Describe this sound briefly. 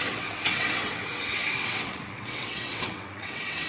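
A hand-held turning chisel is cutting a spinning wooden blank on a wood lathe, making a continuous scraping shave of wood that swells and eases as the tool is worked. A low steady hum runs beneath.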